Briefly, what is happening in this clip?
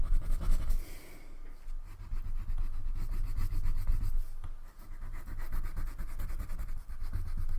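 Wax crayon colouring on paper.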